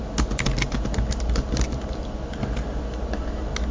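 Typing on a computer keyboard, faint: a quick run of key clicks over the first second and a half, then a lone click near the end.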